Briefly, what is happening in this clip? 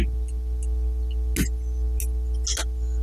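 A few small, sharp clicks as press-fit flex-cable connectors are popped off a smartphone's main board.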